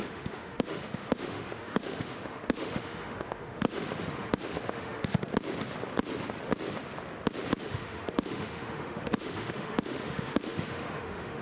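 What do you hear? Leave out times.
Aerial fireworks going off.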